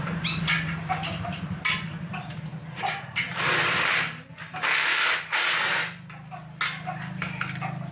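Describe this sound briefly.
Metal clicks and clinks of hand tools and a socket ratchet at work on a motorcycle.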